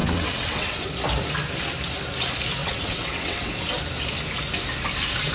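Kitchen tap running steadily into the sink, with a few faint knocks.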